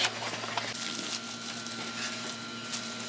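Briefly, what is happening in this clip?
A steady electric machine hum with scattered light clicks and knocks.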